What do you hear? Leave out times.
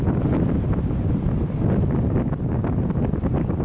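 Wind buffeting the camera's microphone.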